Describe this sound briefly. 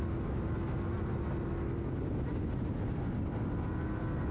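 Honda Talon 1000R side-by-side's parallel-twin engine running hard at speed, heard from on board, its note holding steady with slight rises and dips in pitch over a constant rushing noise.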